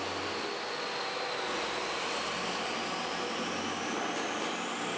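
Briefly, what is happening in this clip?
Corvette Z06 on a chassis dyno, its wheels turning the rollers with a loud, steady noise of engine, tyres and rollers.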